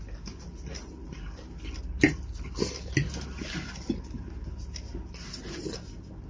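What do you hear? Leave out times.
People eating.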